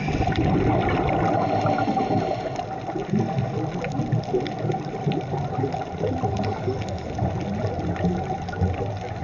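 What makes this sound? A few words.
scuba bubbles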